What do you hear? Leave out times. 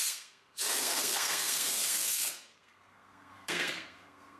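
Angle grinder with a 100-grit sanding disc running against foam, its motor whine repeatedly dipping and recovering under the hiss of the disc.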